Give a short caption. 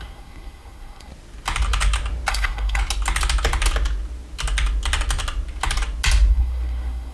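Typing on a computer keyboard.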